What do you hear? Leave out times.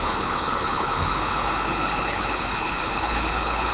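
Handheld Wagner heat gun blowing hot air with a steady hiss, aimed at the edge of a wooden cutting board to scorch the wood-burning gel and darken the edges.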